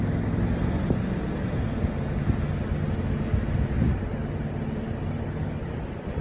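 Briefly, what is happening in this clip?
Motor vehicle engine running steadily at low revs, with a few light clicks.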